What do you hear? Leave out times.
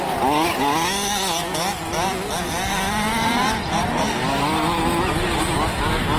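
Several large-scale RC off-road buggies' small two-stroke petrol engines racing at once, each one's pitch constantly rising and falling as the drivers rev and back off through the corners and jumps.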